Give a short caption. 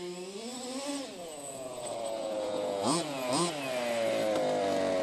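Losi MTXL RC monster truck's small two-stroke gas engine revving up and down as the truck drives.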